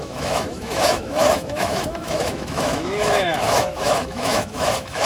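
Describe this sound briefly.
Two-man crosscut saw cutting through a log.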